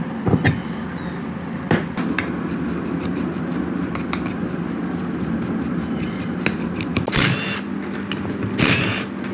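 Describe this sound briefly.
Scattered metallic clicks, clinks and knocks of hand tools and parts as a rusty belt pulley is worked off an air compressor pump's crankshaft with a three-jaw gear puller.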